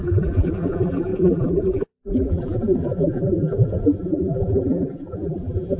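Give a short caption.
Muffled underwater noise picked up through a diving camera's waterproof housing: a dense, low rumble of bubbling and gurgling from divers' exhaled air and moving water.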